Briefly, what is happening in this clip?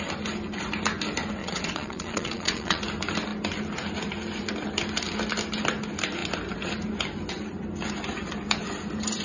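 Plastic snack bag crinkling and crackling in the hands, a run of small irregular clicks.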